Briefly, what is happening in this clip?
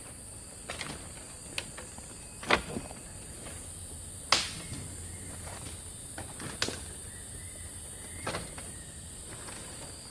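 Steady high-pitched insect chorus.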